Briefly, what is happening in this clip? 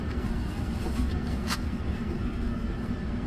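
Trane furnace blower running with a steady low hum and rush of air.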